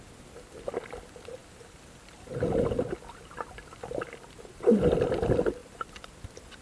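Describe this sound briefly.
Muffled underwater sound from a diver's camera.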